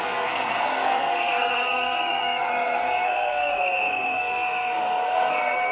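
A demonstrating crowd with whistles blown in long, trilling blasts over several steady, held tones, against a continuous crowd din.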